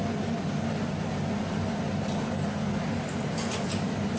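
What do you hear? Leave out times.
Stainless steel plate clinking and tapping as a pumpkin leaf is laid on it and handled.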